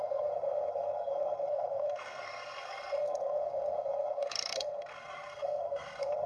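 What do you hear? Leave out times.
Electric motors of a Huina radio-controlled toy excavator whining at a steady pitch as the arm and bucket work.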